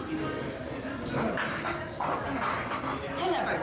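Busy gym ambience: background voices, with a few sharp metallic clinks of weights near the middle.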